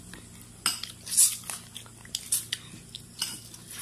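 Close-up eating sounds: crispy fried chicken skin crackling and tearing as the piece is pulled apart and bitten, heard as irregular sharp crackles and clicks, loudest about one and a half seconds in.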